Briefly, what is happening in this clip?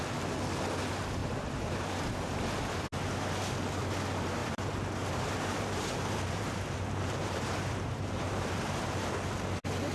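Open tour boat under way: the engine's steady low hum under the rush of water against the hull and wind buffeting the microphone.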